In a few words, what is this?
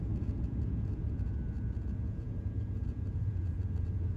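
airliner engine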